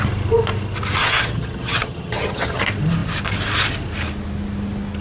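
Handmade paper cards being handled and slid across a table: several brief, faint rustles and scrapes that die away after about four seconds.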